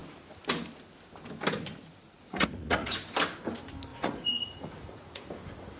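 A glass-panelled entrance door being pushed open and swinging shut, with footsteps and a string of sharp knocks and clunks from the door and its latch. The loudest clunk comes a little under halfway through.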